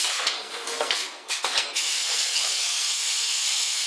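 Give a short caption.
Shin Heung SHPF-400 pneumatic punching and wire-binding machine running: a steady hiss of compressed air with many sharp clacks and knocks from its air cylinders and punch.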